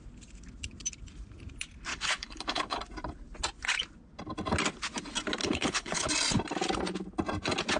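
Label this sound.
drill press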